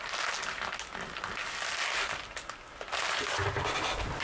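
Black plastic poly mailer bag crinkling as hands grip and handle it, in three short bursts.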